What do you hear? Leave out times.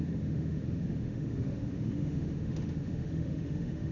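Several motorcycle engines running at low revs as a group of bikes pulls away slowly, heard from the seat of a Honda CBR1000RR Fireblade.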